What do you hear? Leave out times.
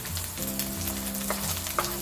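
Beaten eggs sizzling in hot oil in a nonstick wok while a wooden spatula stirs and breaks them into scrambled curds, with frequent scrapes and light taps against the pan.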